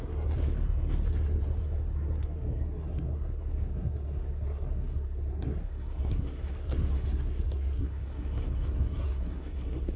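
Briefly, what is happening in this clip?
Wind buffeting the microphone.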